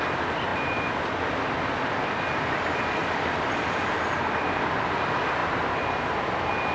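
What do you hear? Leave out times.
Steady din of vehicles rolling off a car ferry's stern ramp and moving about the quay.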